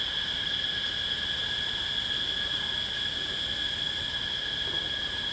華龍巷, 埔里鎮Nantou County - In the woods
In the woods, Cicada sounds
Zoom H2n MS+XY